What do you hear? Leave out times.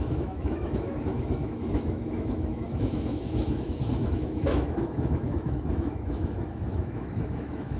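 Commuter electric train (ex-JR 205 series multiple unit) rolling slowly past along the platform: a steady rumble with wheels clacking over rail joints and a faint low hum.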